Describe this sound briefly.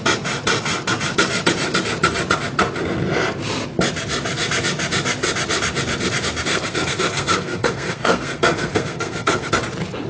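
A drawing tool rubbing on paper in rapid back-and-forth strokes, as in colouring or shading. It stops briefly a few times.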